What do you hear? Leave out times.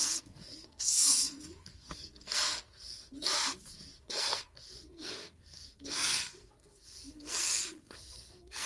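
A child blowing up a latex balloon in quick, forceful breaths.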